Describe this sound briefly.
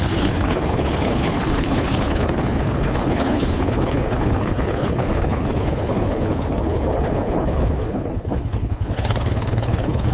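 1997 Honda Foreman 400 ATV's single-cylinder four-stroke engine running steadily on a test drive.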